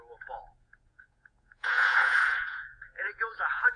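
A man speaking in short phrases, broken about two seconds in by a burst of noise that lasts about a second and fades out.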